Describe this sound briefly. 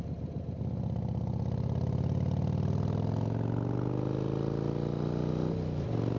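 A 1994 Harley-Davidson Fatboy's Evolution V-twin running under way.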